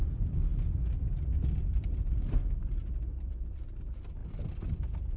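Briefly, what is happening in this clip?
Inside a Lada Samara's cabin on a rough, broken dirt track: steady low engine and road rumble with a constant scatter of knocks and rattles from the suspension and body jolting over the bumps.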